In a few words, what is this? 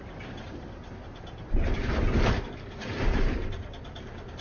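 bus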